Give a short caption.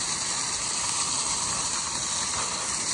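Steady rushing hiss of water on a beach.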